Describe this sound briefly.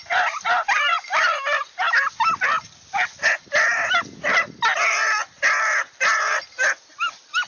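A pack of beagles, a female with young pups, giving tongue on a trail.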